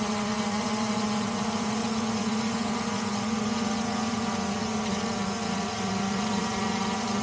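DJI Mavic Air 2 quadcopter hovering close by, its four propellers giving a steady hum with a strong low tone and a stack of higher tones over a hiss.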